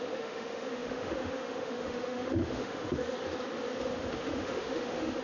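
Honeybees buzzing steadily around an opened hive, with a few dull knocks about halfway through and near the end as the wooden hive boxes and lid are set back in place.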